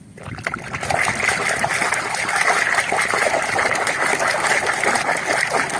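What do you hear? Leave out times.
Muddy water sloshing and splashing in a plastic tub as a toy is swished back and forth in it by hand to wash off the mud.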